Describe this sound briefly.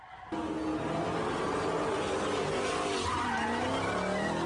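A car engine revving up and down with tyres squealing through a drift.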